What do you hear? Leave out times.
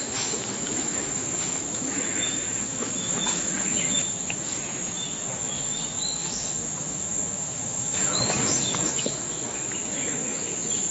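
A steady, high-pitched insect drone that shifts in pitch a few times, with footsteps crunching through dry leaf litter.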